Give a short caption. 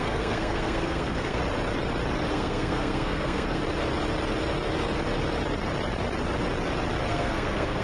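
Engine of a 9 hp indoor racing kart heard close up from on board, running hard under a heavy rush of noise, its pitch rising and falling as the driver works the throttle through the corners.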